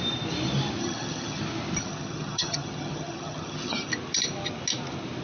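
A few sharp, light metallic clicks from parts and tools being handled at a car's front disc brake, over a faint steady background noise: one about two and a half seconds in, then several close together a little past four seconds.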